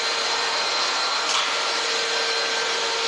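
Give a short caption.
Canister vacuum cleaner running steadily: a constant loud rushing hiss with a steady hum.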